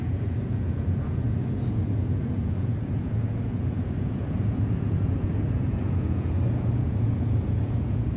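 Steady low rumble of distant traffic, with faint voices in the background.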